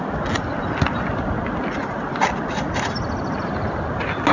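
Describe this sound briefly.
Steady outdoor background noise with a few light clicks and taps scattered through it.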